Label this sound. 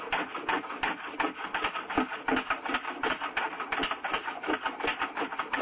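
sewer camera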